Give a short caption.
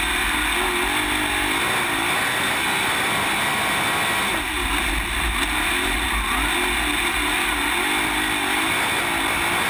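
Open-wheel dirt-track race car's engine heard from on board at racing speed, the pitch rising and falling over and over as the driver accelerates and backs off through the turns of a qualifying lap.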